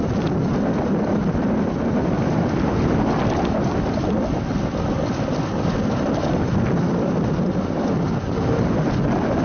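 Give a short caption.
Steady wind rumble on the microphone of a camera carried on a moving bicycle, mixed with tyre and road noise.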